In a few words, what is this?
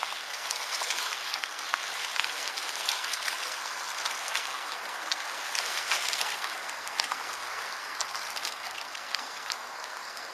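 water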